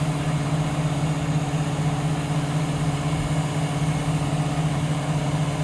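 A truck-mounted crane's engine running steadily: an even, unbroken low hum.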